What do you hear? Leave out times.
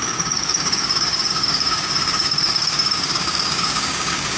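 Miniature steam locomotive hauling a passenger train past on narrow-gauge track.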